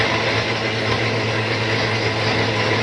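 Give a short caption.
A few light knocks.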